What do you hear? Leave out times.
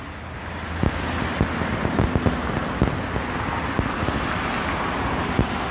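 Boeing 737-800's CFM56 turbofan engines heard from the ground on final approach.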